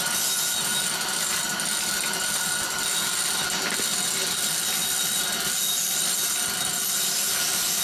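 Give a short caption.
Fishing reel being cranked steadily to bring up a hooked lake trout, its gears making a continuous ratcheting whir.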